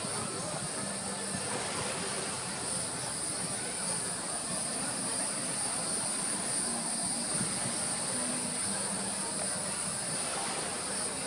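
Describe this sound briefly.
Steady hiss of background noise with faint distant crowd voices mixed in.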